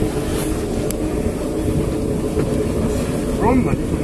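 A boat engine running steadily, with wind and sea noise. A voice is heard briefly near the end.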